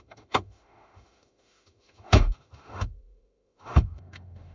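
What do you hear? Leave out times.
Sharp clicks, taps and knocks of a hand working the interior trim and controls of a Bentley Flying Spur Mulliner.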